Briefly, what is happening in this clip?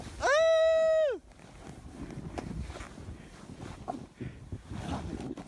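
Snowboard sliding and carving through powder snow, a steady rushing scrape.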